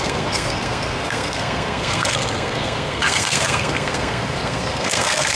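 A hooked fish splashing at the surface as it is reeled in to the bank, over a steady wash of moving water; the loudest splashes come a little past the middle and again near the end.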